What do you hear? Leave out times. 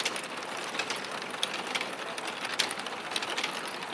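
Steady mechanical rattling and clicking of machinery in a tile factory, with irregular sharp clicks and a few dull knocks.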